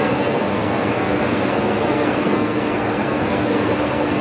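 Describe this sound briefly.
Corn dryer running with its fans going: a loud, steady rush of air with a constant hum.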